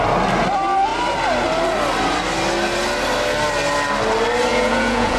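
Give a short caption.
Several high-powered cars with engines revving up and down and tyres squealing as they slide.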